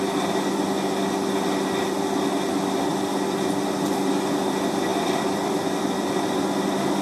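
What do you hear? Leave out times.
An electric motor running steadily, a constant hum and whirr with no hammer blows or change in speed.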